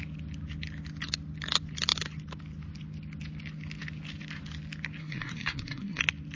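A kitten crunching dry kibble close up: a run of small crisp crackles and clicks as it chews, louder for a moment about one and a half seconds in and again near the end, over a steady low hum.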